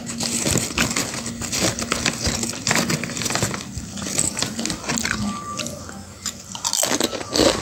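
Roasted corn tortilla chips crunching as a hand rummages through the plastic chip bag, in irregular crackles with the loudest crunch about seven seconds in.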